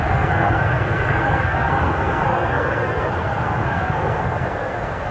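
Airbus A320 jet engines at takeoff thrust: a broad roar with a faint high whine, fading steadily as the airliner lifts off and climbs away.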